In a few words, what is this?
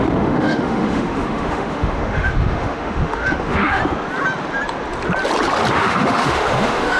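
goose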